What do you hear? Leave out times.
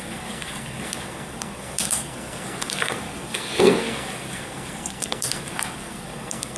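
Small plastic LEGO bricks handled in the fingers while stickers are pressed on.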